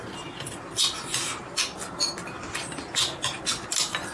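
Eating sounds at a meal: about nine short, crisp clicks and crunches at irregular intervals, closer together in the second half.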